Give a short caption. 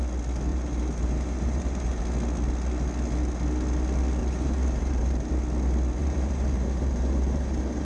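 Racing go-kart's small engine running under load on track, recorded from on board.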